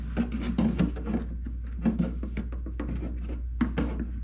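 Irregular plastic clicks and knocks as a replacement LED front corner light assembly is worked up into its housing in a C5 Corvette's front bumper.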